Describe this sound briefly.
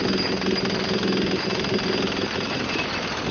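Corded electric demolition hammer (rotomartillo) with a chisel bit, hammering continuously against the wall of a plastic manhole cone in an impact-resistance test.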